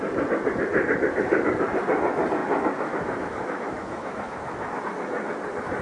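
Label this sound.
steam train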